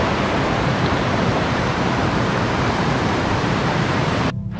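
Rushing whitewater of a mountain creek's rapids, a loud steady rush of water. About four and a half seconds in it cuts off abruptly to a much quieter sound.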